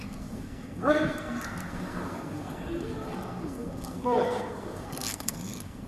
Bradfield, Reading, West Berkshire, UK - Karate Grading Ambient
X-Y ambient recording of those undertaking their Karate gradings at Bradfield College. This section was recorded during the set-piece 'katas' following the instruction of the teacher or 'Sensei'. Recorded using the onboard microphones of the Tascam DR-05.